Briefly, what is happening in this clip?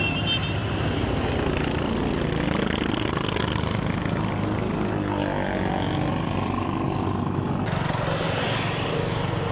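Sport motorcycles' engines running amid road traffic, as bikes ride up and pull away, a steady engine sound throughout.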